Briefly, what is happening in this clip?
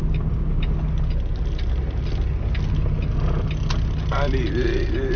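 Semi truck's diesel engine running as the rig creeps along at low speed, a steady low drone heard inside the cab, with scattered light clicks and rattles.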